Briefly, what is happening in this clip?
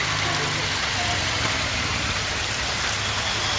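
Steady rain falling on a wet road, with motorcycle engines running low as the bikes roll slowly past.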